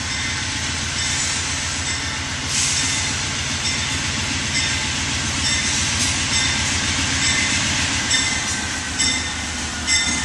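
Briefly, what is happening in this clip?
GE C40-9W (Dash-9) diesel locomotive with a 16-cylinder engine, under load as it climbs a grade of over 2%. A steady low throbbing grows louder as the locomotive approaches.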